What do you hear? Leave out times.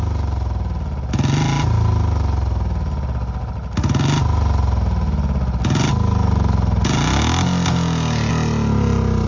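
Royal Enfield Bullet BS6 single-cylinder engine running and revved in several short blips.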